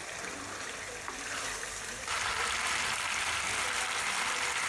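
Beef pieces and onions frying in oil in a pan while being stirred with a wooden spatula: a steady sizzle that abruptly gets louder a little over two seconds in.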